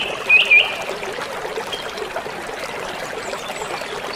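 A spoon stirring a thin, liquid mix of milk, water, oil, sugar and egg in a bowl, with faint sloshing. In the first second there are a few short, high, paired chirps, and after that only a faint hiss remains once the stirring stops.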